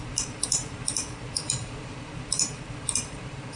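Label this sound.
computer mouse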